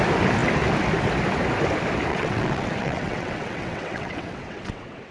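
Rushing mountain-stream water, a steady hiss that fades out gradually and cuts to silence near the end, with one faint click shortly before it stops.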